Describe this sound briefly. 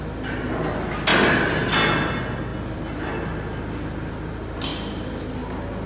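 Metal chain and hook on a lifeboat slipway clanking and scraping as the bow securing gear is handled.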